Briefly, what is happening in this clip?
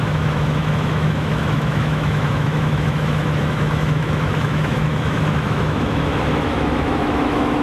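New Holland combine harvesters running under load while threshing barley: a steady, loud drone of diesel engines and threshing machinery with a strong low hum.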